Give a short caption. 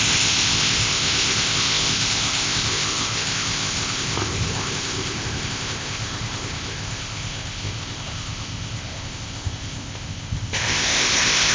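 Steady rushing running noise of N-gauge model shinkansen trains on a layout's track, with no clear tones.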